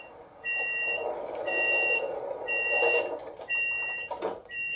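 Door-closing warning beeps from the sound decoder of a model LINT 27 (class 640) diesel railcar, played through its small speaker: a two-tone beep repeating about once a second, six times, with a hiss under the middle beeps and a short click about four and a half seconds in.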